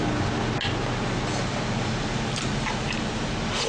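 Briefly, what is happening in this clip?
Eating sounds of someone taking pork soup broth from a bowl with a spoon: a sharp click of the spoon on the bowl, a few small clicks.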